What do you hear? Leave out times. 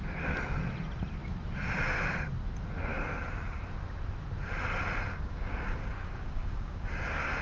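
A person breathing close to the microphone.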